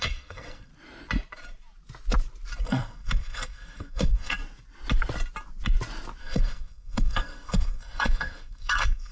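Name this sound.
digging tool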